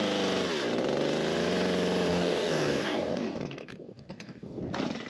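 Two-stroke chainsaw running at high revs. Its pitch dips and picks up again about a second in, then it slows and dies about three seconds in, a stall the owner puts down to the engine being flooded.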